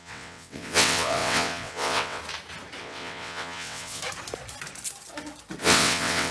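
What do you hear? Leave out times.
Dog whimpering and barking in irregular short bursts.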